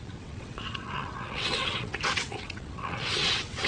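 A person slurping up a mouthful of saucy instant noodles, with wet mouth and chewing noises. There are two long slurps, the second near the end.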